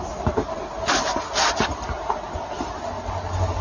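Mostly quiet, with two or three brief crunches of footsteps in snow a little after a second in.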